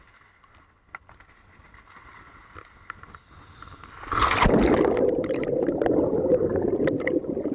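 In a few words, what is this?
underwater bubbles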